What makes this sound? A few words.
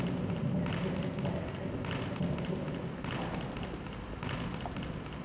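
taps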